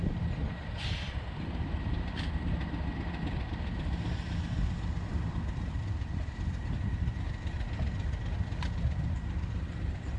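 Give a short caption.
Heritage train running with a steady low rumble.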